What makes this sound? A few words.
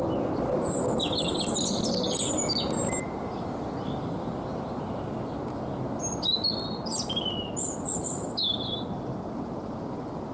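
songbird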